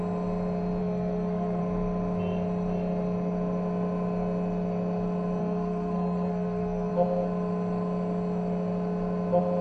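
Xtool KNC91 key cutting machine running with a steady hum, with two short clicks near the end.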